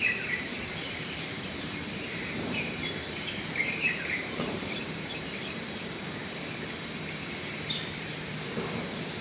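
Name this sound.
birds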